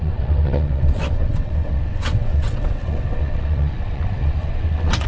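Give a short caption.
Steady low rumble of a train, heard from inside a sleeper-coach compartment.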